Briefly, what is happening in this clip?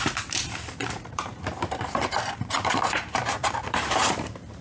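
Foil trading-card packs crinkling and rustling as they are handled and pulled from a cardboard hobby box, with small sharp clicks and taps.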